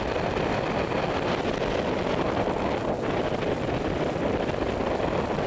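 Steady rush of airflow buffeting the microphone of a camera carried on a paraglider in flight, driven by the glider's airspeed.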